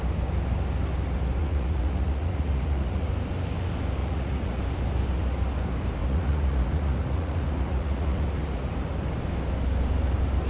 Amercoeur, Charleroi, België - Amercoeur
Sitting at the canal near Amercoeur power plant. A train passes, then a jogger, a cyclist, a boat and finally a cormorant.